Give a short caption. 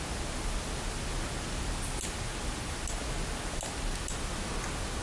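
Sharp computer mouse clicks, about ten, scattered and some in quick pairs, over near-silent room tone.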